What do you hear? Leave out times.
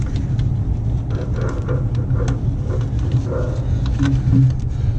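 Scattered light metallic clicks and clinks from hands and tools working the rebuilt starter's mounting bolts, over a steady low hum.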